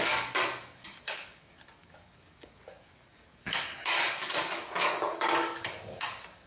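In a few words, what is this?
impact driver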